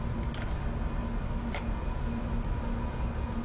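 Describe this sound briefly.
About eight faint, sharp clicks at a computer as the slideshow is closed.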